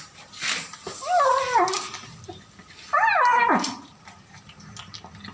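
Kitten meowing twice, two high cries that rise and fall in pitch, about two seconds apart.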